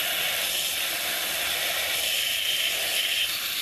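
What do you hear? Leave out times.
Water spraying from a pistol-grip hose nozzle onto a plastic toy truck and wet concrete.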